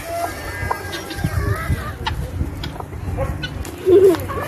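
Chickens clucking softly with short rising and falling calls while dust bathing, with a louder, lower cluck about four seconds in.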